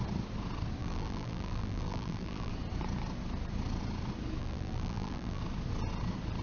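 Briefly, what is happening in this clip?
Domestic cat purring steadily while its head is being rubbed, the purr pulsing in a slow, regular rhythm.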